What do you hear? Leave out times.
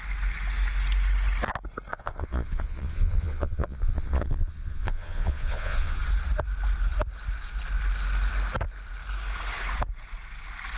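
Sea water splashing and gurgling against the side of a small boat in choppy water.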